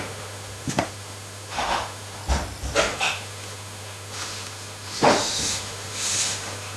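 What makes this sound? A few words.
eraser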